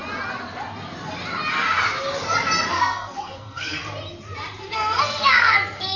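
Chatter of many young children talking at once in a hall. A single child's high voice speaks up clearly near the end.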